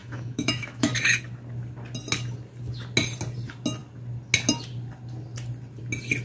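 Eating by hand from a glass bowl: scattered small clicks and clinks as fingers pick at rice and fish against the glass, over a steady low hum.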